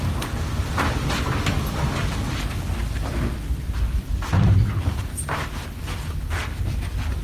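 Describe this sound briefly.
Grand piano on a wheeled dolly being pushed across carpet: a steady low rolling rumble with scattered clicks and knocks from the piano and dolly.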